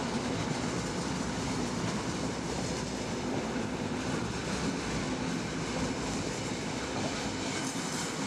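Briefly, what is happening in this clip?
NSB El 18 electric locomotive and its passenger coaches passing close by, steel wheels running on the rails.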